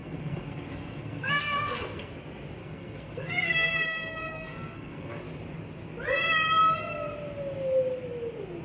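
Two cats yowling at each other in a fight standoff: three drawn-out, wavering yowls, the first short, the last nearly three seconds long and sliding down in pitch at its end.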